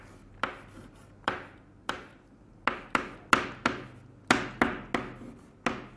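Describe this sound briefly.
Chalk writing on a blackboard.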